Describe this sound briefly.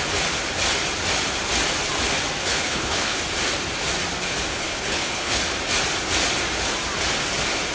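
Chimpanzee striking the steel bars of its cage over and over at a steady rhythm, a repeated rattling clatter of the bars. It is a stereotyped repetitive behaviour of a captive chimp, taken as a sign of zoochosis.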